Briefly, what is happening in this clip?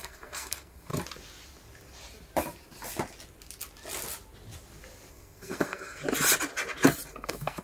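Packaging being handled: a plastic bag crinkling and cardboard box parts rustling, sliding and knocking in irregular bursts.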